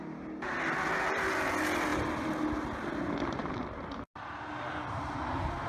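2018 Corvette ZR1 test car's supercharged V8 running hard on track, swelling about one and a half seconds in. The sound cuts out for an instant a little past the middle, then the engine is heard again.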